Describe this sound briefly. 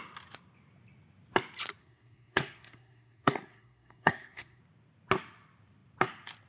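Machete chopping into the wooden trunk of a standing sapling.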